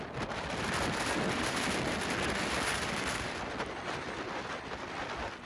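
Strong wind buffeting the microphone as a steady, rumbling noise, with heavy surf behind it. The noise swells a little about a second in and eases after about three and a half seconds.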